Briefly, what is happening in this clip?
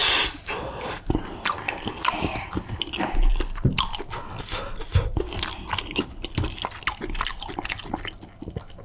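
Close-miked eating with the hands: wet chewing, lip smacks and bites into a soup-covered piece of meat, making many short sharp clicks throughout.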